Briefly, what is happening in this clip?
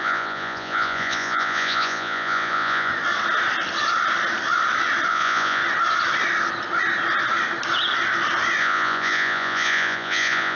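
A large flock of crows cawing all at once in a dense, overlapping chorus.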